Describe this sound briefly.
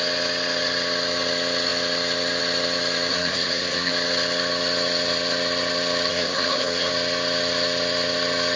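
Fiorenzato electric burr coffee grinder running, grinding espresso beans into a portafilter for a double shot.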